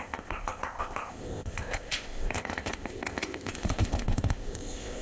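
Hard, frost-coated fruits clicked and tapped against each other in the hands: a quick series of sharp clicks, then a denser cluster of clicks about two and a half seconds in.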